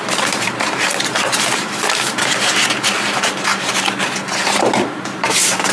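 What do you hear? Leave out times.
Lens packaging being opened by hand: rustling and crinkling with small clicks and knocks from handling.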